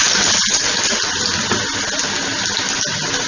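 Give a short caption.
Masoor dal pakoras deep-frying in hot oil over a low gas flame.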